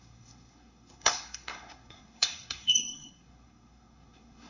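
Metal spoon clinking and scraping against a mixing bowl while scooping up thick water putty paste: several sharp clicks over about a second and a half, the last leaving a short, high ring.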